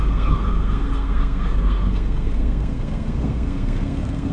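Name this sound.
bird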